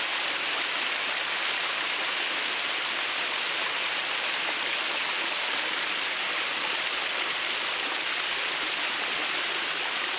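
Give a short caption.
Small stream pouring down a little cascade over mossy rocks, heard up close: a steady, loud rushing splash of water.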